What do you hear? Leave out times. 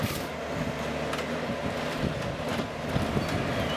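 Forestry harvester at work: its diesel engine and hydraulics run under load.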